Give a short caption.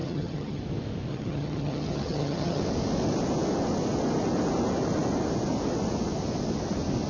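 Steady rush of airflow buffeting the microphone of a camera mounted on a hang glider's wing as it glides.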